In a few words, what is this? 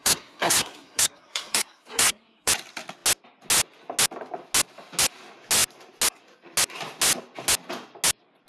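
clicks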